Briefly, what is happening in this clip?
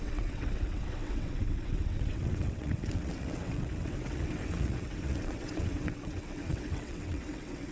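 Wind rushing over the camera microphone and a hardtail mountain bike's tyres rolling fast over loose dirt and gravel on a downhill descent. The noise is continuous.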